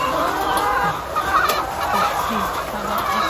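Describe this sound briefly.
A large flock of caged laying hens clucking and calling all at once, many short calls overlapping into a continuous din.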